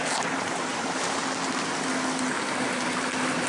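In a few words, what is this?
stream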